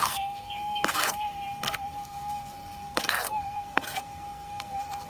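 Minelab GPX 6000 metal detector's steady threshold hum, which wavers slightly now and then. Over it come about five short swishes of soil shifting in a plastic scoop as the scoop is waved over the coil to check for the target.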